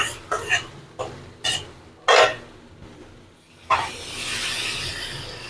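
A spatula stirring soaked poha into sautéed onions in a kadai, scraping the pan in about six short strokes, the loudest a sharp knock about two seconds in. A soft steady hiss follows over the last couple of seconds.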